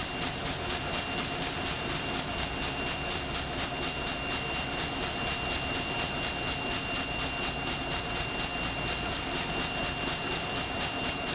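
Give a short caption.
Plastic bag-making machine running with its CT-9914 left-hand wicketer cycling, its rotating stacker arms swinging bags round: steady machine noise pulsing in a fast, even rhythm, with a steady high whine over it.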